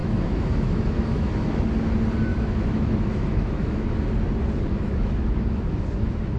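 Steady low rumble with a hum: the background noise of an underground MRT station concourse. A brief high beep sounds about two seconds in, and another near the end.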